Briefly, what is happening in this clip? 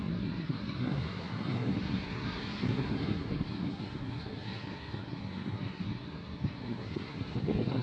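Small waves washing in over a pebble beach.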